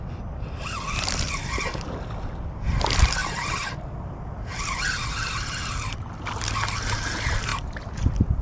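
Spinning reel cranked in four bursts of about a second each, whirring as the line is reeled in.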